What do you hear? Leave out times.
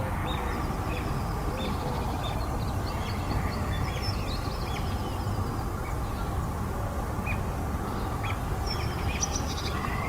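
Wild birds calling over steady background noise: crow-like cawing and scattered short calls.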